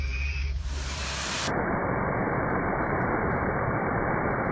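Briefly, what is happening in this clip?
A handheld stick blender hums steadily as it mixes soap batter toward trace.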